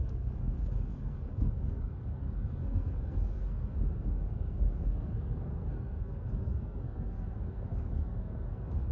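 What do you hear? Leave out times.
Steady low road and engine rumble of a car being driven, heard from inside the cabin.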